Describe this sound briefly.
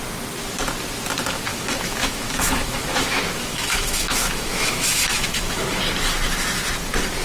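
A sheet of paper being folded and creased by hand on a cutting mat: irregular rustles and crinkles, with short sharp taps as fingers press the folds flat.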